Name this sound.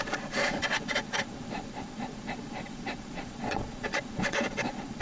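clicks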